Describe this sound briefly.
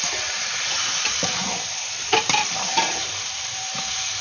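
Mutton pieces sizzling in hot oil and spice paste in a metal karai, with a metal spatula scraping and clinking against the pan as the meat is stirred.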